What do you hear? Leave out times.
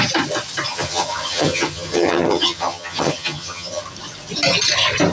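Metal spatula scraping and clinking against a black wok as stir-fried noodles are tossed, in irregular strokes.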